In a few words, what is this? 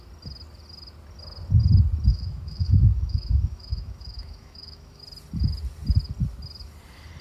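cricket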